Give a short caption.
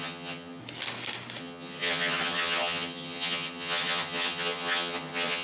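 Brown kraft-paper wrapping crinkling and rustling as it is unfolded and pulled off a potted plant, in irregular crackles throughout.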